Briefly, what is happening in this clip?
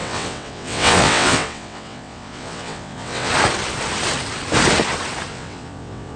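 Clear plastic bags of foam packing material rustling and crinkling in irregular bursts as they are poked and shifted with a long-handled garden fork.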